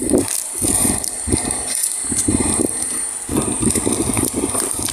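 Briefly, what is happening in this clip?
Shiny plastic wrapper of a lollipop crinkling and crackling as it is torn open and peeled off by hand, in irregular bursts of crackles and rustles.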